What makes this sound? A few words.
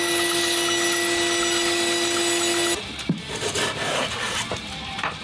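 power saw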